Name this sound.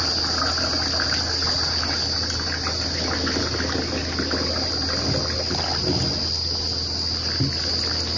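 trickling water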